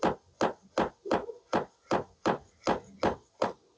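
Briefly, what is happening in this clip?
Pink plastic toy knife sawing back and forth on a plastic play-food apple held together with velcro.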